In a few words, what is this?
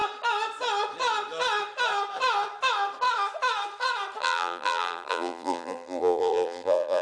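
man's voice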